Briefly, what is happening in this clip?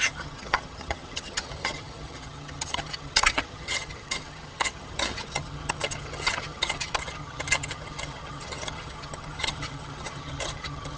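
Hand tools working on the BMW N54 inline-six's spark plugs and coil packs.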